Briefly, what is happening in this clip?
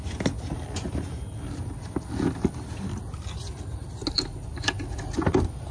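Plastic air filter box and intake duct being fitted back into the engine bay: scattered clicks and knocks.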